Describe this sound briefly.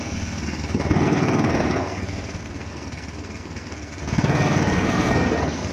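A drum chipper runs while shredding plastic waste fed in on its conveyor.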